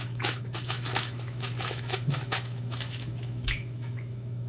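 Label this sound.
candy wrapper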